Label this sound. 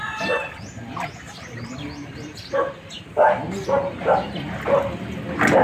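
rooster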